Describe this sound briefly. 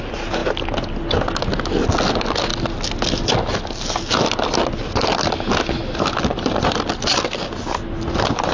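Crinkling and tearing of a cereal box's plastic liner bag as it is pulled open and handled, with dry cereal rattling into a plastic tub later on.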